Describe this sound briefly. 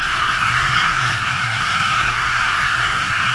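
Scion FR-S's flat-four engine at cruising speed, a low steady drone that shifts in pitch a few times as the revs change, under a constant rush of wind and road noise on the outside-mounted camera.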